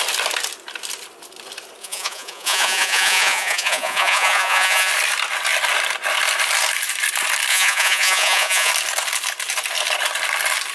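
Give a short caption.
Dry nori sheets crinkling and crackling as hands press them into a metal springform pan.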